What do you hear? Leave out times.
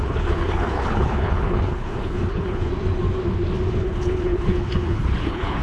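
Riding noise on a bicycle-mounted action camera: steady low rumble of wind and tyres rolling on a paved bike path.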